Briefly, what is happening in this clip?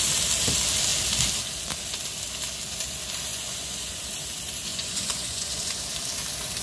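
Meat slices, garlic cloves and mushroom slices sizzling steadily on a hot mini camping griddle.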